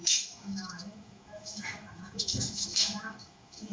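Two sharp taps on an antique brass sieve, about three seconds apart, each with a brief metallic ring.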